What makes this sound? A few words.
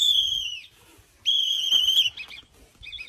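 whistle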